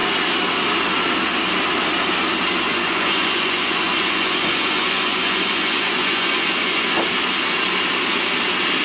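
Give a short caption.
Large band sawmill running steadily, its blade cutting through a log as it is pushed along the carriage.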